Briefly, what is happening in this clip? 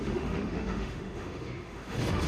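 Electric stand-on pallet truck driving into a trailer over the steel dock leveller and trailer floor.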